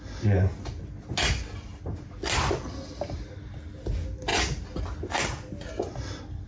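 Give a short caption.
Meat cleaver chopping into beef rib bones on a wooden butcher's block.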